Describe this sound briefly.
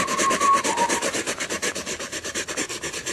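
Felt-tip Sharpie marker scratching across paper in rapid, even back-and-forth hatching strokes.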